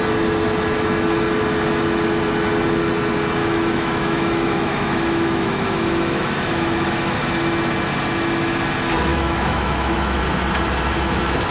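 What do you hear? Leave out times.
Tractor-drawn belt hay merger running in the field, its pickup reels and conveyor gathering a windrow of cut hay, with a steady loud mechanical drone.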